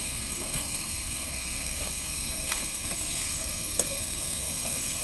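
Portable butane camping stove burning with a steady hiss under a small pot of water heating toward the boil, with faint sizzling. Two sharp clicks near the end.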